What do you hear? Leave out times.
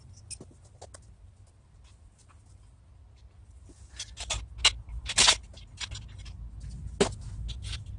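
Galvanized steel greenhouse frame parts being handled and fitted by hand.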